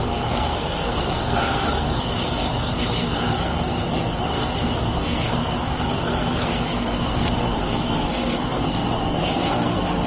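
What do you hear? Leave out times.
Crickets chirping at night.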